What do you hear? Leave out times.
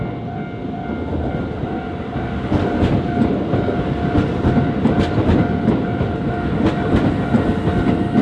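A Japanese level crossing's warning bell rings steadily while a Keisei electric commuter train rumbles past, its wheels clattering on the rails.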